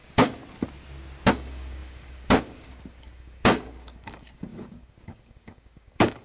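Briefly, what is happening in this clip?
Randall Model 28 knife chopping into hard beech wood.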